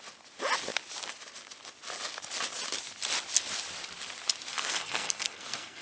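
Irregular rustling and crinkling of handled material, with scattered short clicks and a brief rising sound about a second in.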